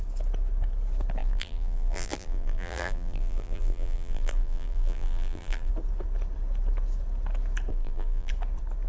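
Close-miked eating of a flaky egg tart: wet chewing and mouth clicks, with two short crackly rustles about two and three seconds in. A steady low hum runs underneath.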